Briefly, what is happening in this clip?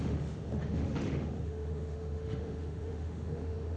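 Cabin sound of a moving MAZ-105 articulated city bus: a steady engine drone with a constant whine.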